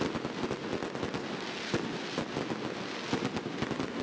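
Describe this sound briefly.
Fireworks crackling densely: a continuous stream of sharp pops and crackles.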